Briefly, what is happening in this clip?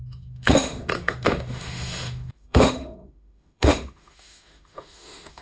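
Pencils and sketchbooks being handled and set down on a desk: a run of sharp clicks and knocks with rustling in between.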